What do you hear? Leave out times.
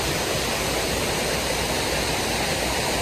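Steady rushing of a small waterfall pouring down a rock face into a pool, an even noise of falling water with no distinct events.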